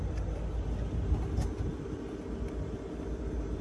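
Semi-truck diesel engine idling: a steady low rumble with a faint hum.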